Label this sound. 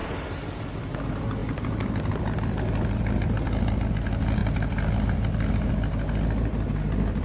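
car engine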